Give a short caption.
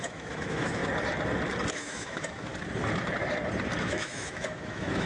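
Honetop rotary premade-pouch packing machine running.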